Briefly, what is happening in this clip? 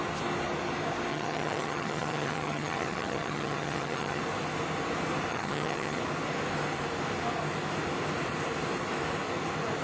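Dry offset cup and pail printing machine running: a steady, dense mechanical noise from its roller train.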